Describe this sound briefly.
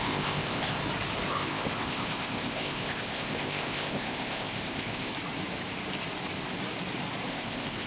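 Water splashing and churning steadily as a tightly packed shoal of red tilapia thrashes at the pond surface in a feeding frenzy.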